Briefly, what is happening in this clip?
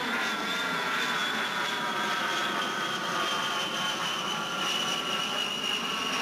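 A Fairchild Republic A-10 Thunderbolt II's twin General Electric TF34 turbofans whining in flight over a rushing jet noise.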